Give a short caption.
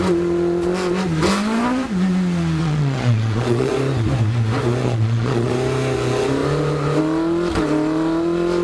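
Open-cockpit racing car's engine heard from on board, revving up and dropping back again and again as the car accelerates and lifts through a slalom of cone chicanes in low gears. The pitch rises and falls in quick repeated sweeps.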